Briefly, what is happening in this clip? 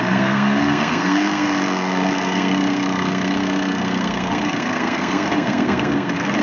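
Motors of a radio-controlled Short Sunderland flying boat model running on the ground with propellers turning.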